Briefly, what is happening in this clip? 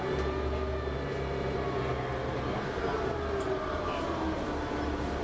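Cabin sound of a 2011 New Flyer D60LFR articulated bus cruising on the freeway: its Cummins ISL9 diesel engine and drivetrain drone over a steady road rumble. The drivetrain whine rises and falls gently in pitch as the speed changes.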